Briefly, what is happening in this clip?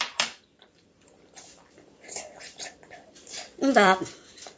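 A woman hums 'mm' in approval while eating.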